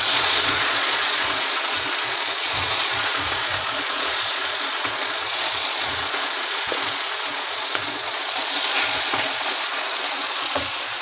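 Fish frying in a little hot oil in a flat pan: a steady sizzling hiss with scattered small pops as each fish goes in. It swells louder about half a second in and again near the end.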